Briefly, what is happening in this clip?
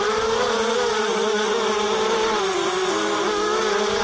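The four RCX H1806 2400KV brushless motors and 5-inch HQProp 5040 propellers of an FPV racing quadcopter, whining loudly in flight, the pitch wavering up and down with the throttle.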